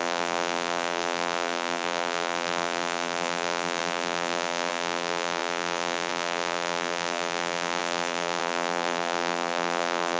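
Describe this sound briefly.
A shallow, rocky mountain river rushing over and around boulders: a steady rush of water.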